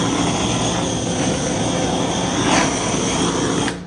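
Handheld torch flame hissing steadily as it is passed over wet acrylic paint to pop air bubbles, then cut off suddenly near the end.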